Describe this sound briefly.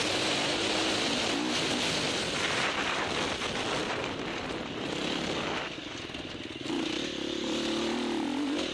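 Dirt bike engine ridden hard on a dirt track, its pitch rising and falling as the rider works the throttle and shifts, with a few brief eases off the throttle.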